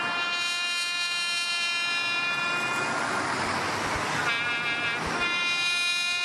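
Military bugle sounding a call: a long held note, then a quick run of short notes about four and a half seconds in leading into another long held note, over steady traffic noise.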